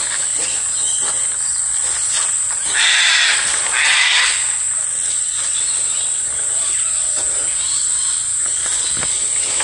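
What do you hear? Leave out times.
Steady high-pitched insect buzz.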